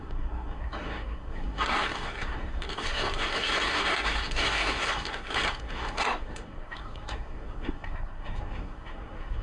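Hands crumpling and crumbling something dry over a plastic tub: a crinkling, rustling noise lasting a few seconds, then one sharp tap.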